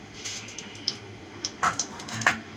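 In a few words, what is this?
frying oil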